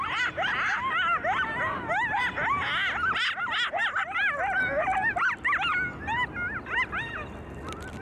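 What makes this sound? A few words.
coyote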